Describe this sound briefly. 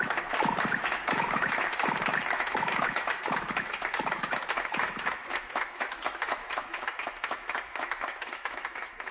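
Applause.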